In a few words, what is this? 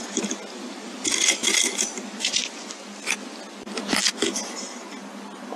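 air rifle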